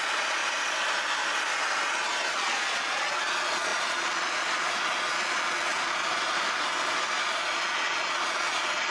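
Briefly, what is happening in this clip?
Handheld propane torch burning with a steady hiss, its flame held on a knife handle to heat and darken it and warm the pine-pitch glue.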